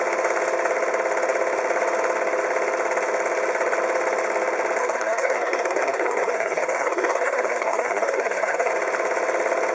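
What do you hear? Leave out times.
A small motor running steadily, a constant whir with a hiss that does not change.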